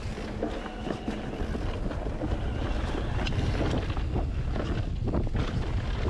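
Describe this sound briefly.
Mountain bike descending a dirt downhill trail at speed: wind buffeting the rider's camera microphone, with tyre noise and the bike rattling and knocking over rough ground.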